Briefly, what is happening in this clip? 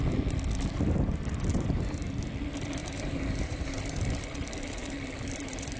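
Mountain bike ridden over a bumpy dirt track, its frame and fork rattling and jolting, with wind buffeting the microphone.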